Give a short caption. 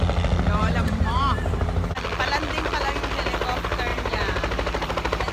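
Light helicopter with a two-blade main rotor flying low and descending to land, its rotor chopping in a rapid, even beat.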